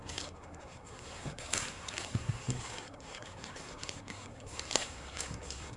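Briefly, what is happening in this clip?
Plastic packaging crinkling and rustling as it is handled and pulled open.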